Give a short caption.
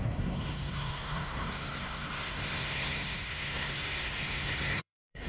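A diesel excavator engine runs at a low, steady hum.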